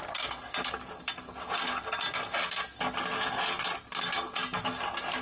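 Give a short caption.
Old coins clinking and sliding against each other and against metal in several short bursts as they are handled and tipped out.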